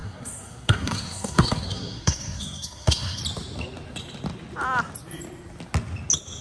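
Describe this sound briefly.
Basketball bouncing on a hardwood gym floor during a pickup game, with sharp impacts, short high squeaks and players' shouts echoing in the hall.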